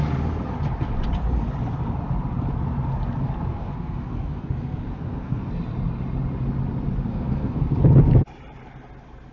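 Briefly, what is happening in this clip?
Car dash cam audio of engine and road noise in traffic, changing abruptly as the recording jumps between clips.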